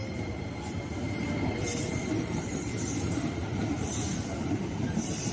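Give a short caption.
KRL JR 205 electric commuter train running close past on curved track: a steady rumble of wheels on rail, broken by clacks as the wheels cross the rail joints.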